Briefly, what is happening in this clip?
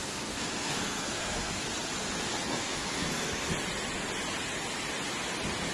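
Floodwater rushing down a street as a fast, muddy torrent.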